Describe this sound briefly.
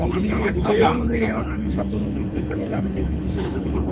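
Men talking in a group, over a steady low hum.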